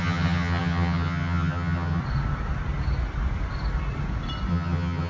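Distant jet airliner at cruising altitude, a steady low rumble. From about halfway through, faint short high chirps repeat roughly every two-thirds of a second.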